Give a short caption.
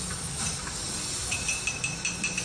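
Small clinks and taps of cups and tools being handled at an espresso bar over a steady low hum.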